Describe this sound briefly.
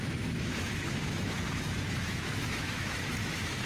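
Rain falling steadily in a thunderstorm, an even hiss, with a low rumble of thunder running underneath and no sharp cracks.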